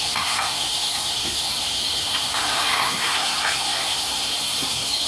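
A metal ladle clinks a few times against the pot while stirring thick yogurt soup over a steady hiss. Near the end, hot olive oil with dried mint is poured onto the soup and it sizzles loudly.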